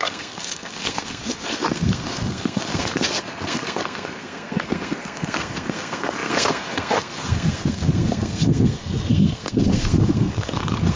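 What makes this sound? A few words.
footsteps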